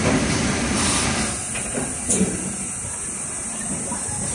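Thermoforming machine running: a steady mechanical clatter and hum, with short hisses of compressed air twice, about one second and about two seconds in.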